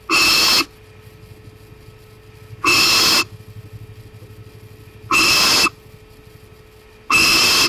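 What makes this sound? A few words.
owl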